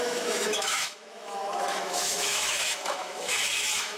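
Steel shovels scraping into a pile of damp sand on a concrete floor, three scoops a second or so apart.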